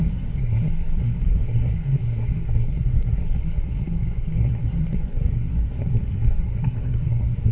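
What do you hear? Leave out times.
Toyota Land Cruiser 80 Series engine and drivetrain running at low revs, a steady low rumble with scattered small knocks and rattles.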